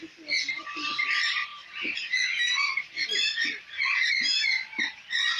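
A flock of budgerigars chattering: a dense, unbroken run of overlapping chirps and warbles.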